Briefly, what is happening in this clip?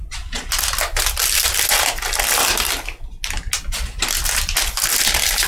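Foil trading-card pack wrappers crinkling and tearing as packs are ripped open and the wrappers crumpled, in a string of irregular bursts.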